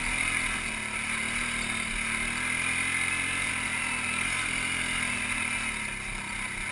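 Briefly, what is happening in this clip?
ATV engine running over a rough rocky trail, its speed rising and falling as the throttle is worked.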